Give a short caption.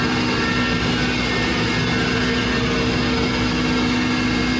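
Sharp SV-4328SX CNC vertical machining center's spindle running with no cut.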